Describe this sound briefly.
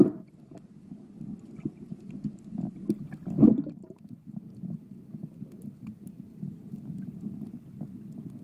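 Muffled underwater water noise picked up through a phone's sealed waterproof case: a steady low churning.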